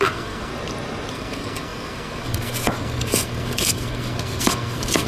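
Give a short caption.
Sauce cooking in a wok.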